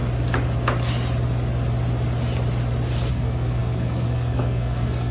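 A chef's knife chopping green onion on a plastic cutting board, the blade tapping the board at an uneven pace, over a steady low machine hum.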